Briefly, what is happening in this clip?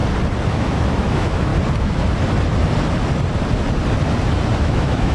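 Steady rush of a river spilling over sandstone ledges in small cascades and falls.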